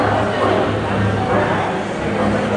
vir2Ual3 - Vir2Ual Aporee in background